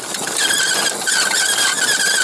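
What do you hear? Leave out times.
RC truck's electric motor and gears whining steadily as it drives, wavering slightly, over a continuous crunching rattle from the wheels and towed trailer on a dirt track.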